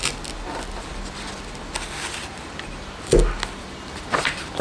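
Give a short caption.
Folded paper signatures being handled and shifted, with about ten sharp knocks against the wooden work table at irregular intervals, while binding holes are pierced with an awl.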